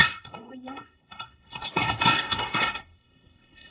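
Metal pot lid clanking and ringing against a large metal cooking pot as it is lifted off: a sharp clatter at the start and a longer ringing clatter about two seconds in.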